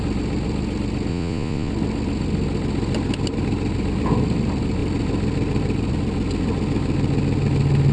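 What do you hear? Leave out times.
1981 Ford 555 backhoe engine running steadily while the backhoe digs.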